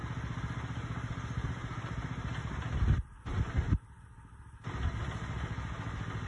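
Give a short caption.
Engine-driven concrete mixer running steadily.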